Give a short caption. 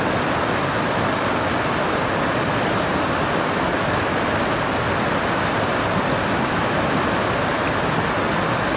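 South Fork Snoqualmie River in flood, a steady, even rush of whitewater over boulders; the river is swollen by heavy rain washing away new snow.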